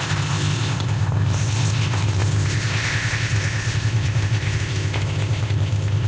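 Beaten eggs sizzling in a nonstick frying pan as a plastic slotted spatula pushes and folds them, with a few light taps and scrapes. A steady low hum runs underneath.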